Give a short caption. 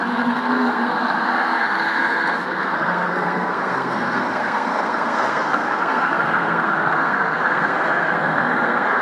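Radio-controlled model construction vehicle running: a steady motor whine with continuous mechanical noise underneath.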